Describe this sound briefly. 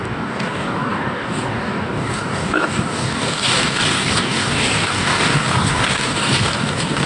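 A cake of dried red dirt crumbled by hand into a basin of water: crumbs and clumps of soil falling and splashing into the water, with sloshing as the hands work through the mud. It comes in irregular bursts.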